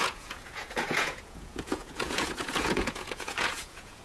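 Carded Hot Wheels blister packs being handled and shuffled against each other in a plastic tub: irregular clacks and rustles of plastic blisters and card backs, loudest right at the start.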